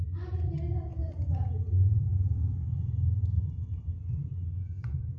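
A steady low rumble, with a brief distant voice gliding downward about half a second in. A few light clicks near the end come from a small plastic switch housing being handled.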